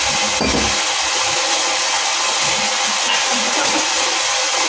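Steady sizzling hiss of a masala frying in a pan, with a few brief faint knocks.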